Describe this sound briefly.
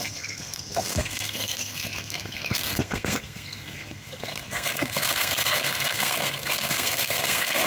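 Aluminium foil crinkling and rustling as a foil-wrapped parcel is handled and tied up, with scattered sharp clicks.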